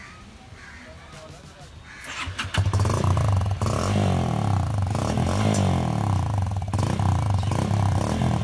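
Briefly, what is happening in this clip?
Motorcycle engine, the Hero Karizma ZMR's 223 cc single-cylinder four-stroke, heard through twin aftermarket Hayabusa-style silencers.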